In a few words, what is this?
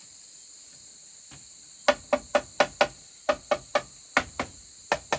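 tool strikes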